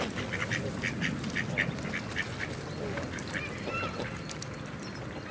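Mallards quacking and Canada geese honking, a quick run of short calls at about three a second, then a few longer honks about three and a half seconds in, over a steady low rumble.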